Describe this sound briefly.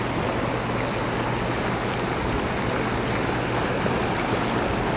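Muddy floodwater rushing steadily over a dirt road and down a swollen desert wash.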